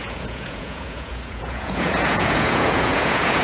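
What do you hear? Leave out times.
Small waves breaking on a sandy beach and washing up the shore on calm sea water.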